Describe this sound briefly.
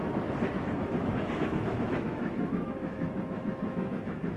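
A steam-hauled train behind the Escatron 2-4-2 steam locomotive running at speed, heard from the carriages: rapid clatter of wheels and running gear over the rails with the locomotive's exhaust.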